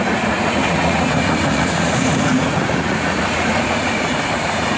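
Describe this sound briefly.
Passenger coaches of an Indian Railways electric-hauled express train passing close by at speed.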